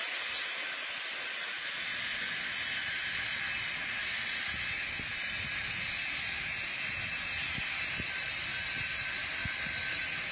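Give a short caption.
Steady hissing rush of shelled corn pouring out of a collapsed overhead grain tank, holding an even level throughout.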